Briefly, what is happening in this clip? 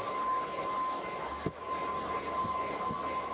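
MOOSOO K17 cordless stick vacuum switched to its high setting.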